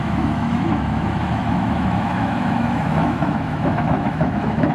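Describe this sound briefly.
Heavy diesel engines of earthmoving machinery and trucks running steadily.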